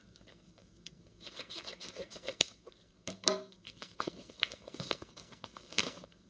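Paper padded mailer envelopes being handled and torn open: crinkling paper and tearing, broken by several sharp clicks and snaps, starting about a second in.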